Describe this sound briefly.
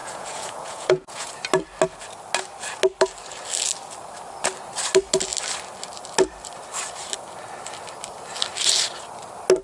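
Hatchet chopping and splitting firewood on a chopping log.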